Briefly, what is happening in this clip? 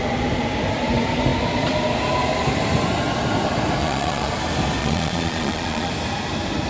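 London Underground S Stock electric train pulling away, its traction motor whine rising steadily in pitch as it accelerates, over a low rumble of wheels on rail.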